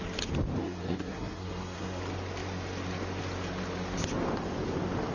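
1974 Johnson 6 hp two-cylinder two-stroke outboard motor running steadily under way, pushing a small boat. Two short sharp knocks stand out, about half a second in and near the end.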